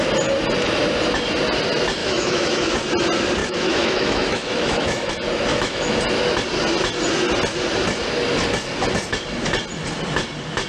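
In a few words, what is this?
electric train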